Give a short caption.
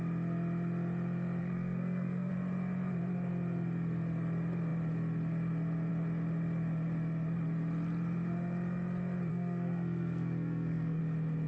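Motorcycle engine running at fairly steady revs while riding, a constant drone whose pitch drifts gently up and down, with wind rushing over the camera's microphone.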